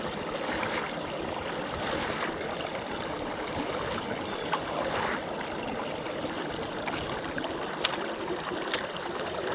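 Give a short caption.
Pond water rushing steadily down an overflow drain pipe through a canary-cage drain guard, the pipe running freely with the guard raked clear of debris. A few light knocks and splashes come from a plastic leaf rake worked around the guard.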